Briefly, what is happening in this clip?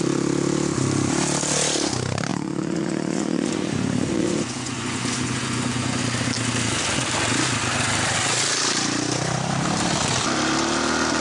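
Enduro dirt bike engines revving up and down as they are ridden hard over rough dirt tracks. Several shots are cut together, so the engine sound changes abruptly a few times.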